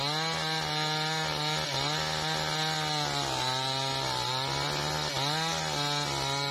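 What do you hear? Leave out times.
Two-stroke chainsaw revving up and running at full throttle as it cuts through a teak log, its pitch dipping briefly again and again as the chain loads up in the wood.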